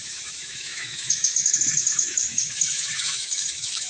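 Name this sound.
animal call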